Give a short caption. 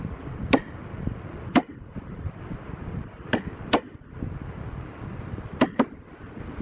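Hand chisel being struck to cut a notch into a wooden moulding strip.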